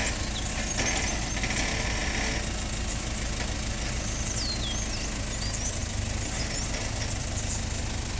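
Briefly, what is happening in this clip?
A 4WD's engine idling steadily as the vehicle creeps down a steep rock slab.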